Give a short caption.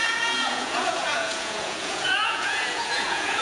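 Echoing indoor pool hall noise: a steady wash of splashing water from water polo players swimming.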